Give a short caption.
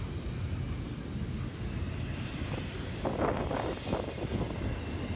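Union Pacific freight locomotive's multi-tone air horn sounding the grade-crossing signal: two long blasts, a short one and a final long one. Under and after it, the steady low rumble of the locomotives and the double-stack container cars rolling past, with wheel clatter on the rails.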